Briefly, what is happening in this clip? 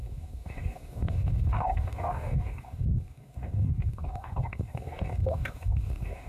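Muffled underwater rumble and gurgling of water moving against a camera held below the surface, swelling and easing unevenly, with a few faint clicks.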